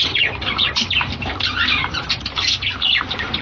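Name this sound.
cockatiel chick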